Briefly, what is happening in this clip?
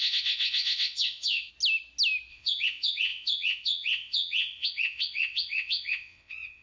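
Caged wambi mini songbird singing in loud, clear phrases of rapid, sharp, falling notes.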